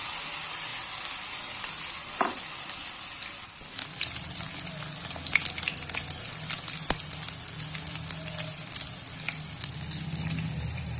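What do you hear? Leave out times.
Egg with corn kernels frying in hot oil in a nonstick pan.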